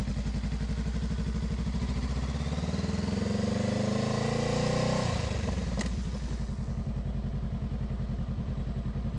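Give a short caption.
Honda Rebel 500's 471 cc parallel-twin engine running under way.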